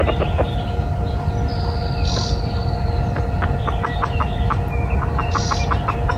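Red junglefowl clucking softly. There is a short burst of low clucks just after the start, then a long run of quick, clicking clucks from about three and a half seconds in.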